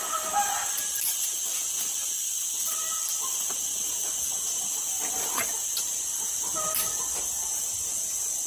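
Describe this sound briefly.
Steady high insect drone, like crickets, with short bird calls scattered through. About eight sharp clicks or snaps at irregular intervals stand out as the loudest sounds.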